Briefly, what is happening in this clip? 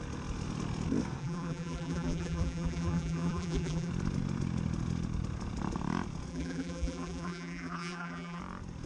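KTM 300 two-stroke dirt bike engine under way on a rough trail, its revs rising and falling repeatedly with the throttle, along with knocks and rattles from the bike.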